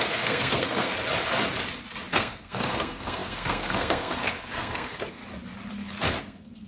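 Plastic courier mailer bag crinkling and rustling as it is torn open and a wrapped item is pulled out, with a sharp snap of packaging a little before two and a half seconds in and another near the end. The rustling thins out over the last few seconds.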